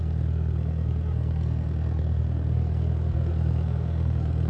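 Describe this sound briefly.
A John Deere two-cylinder tractor engine running steadily.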